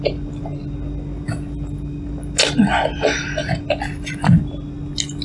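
Chewing and eating cup noodles close to the microphone: wet mouth sounds with scattered sharp clicks, a louder noisy burst about two and a half seconds in, and a steady low hum underneath.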